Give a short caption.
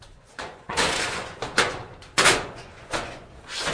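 Thin sheet-steel shed roof panel being set onto the shed walls and shuffled into place: a string of irregular metallic knocks and clangs with rattling and scraping of metal on metal between them.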